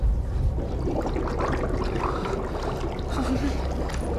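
A thump, then a low rumble under irregular crackling and hissing as something catches fire.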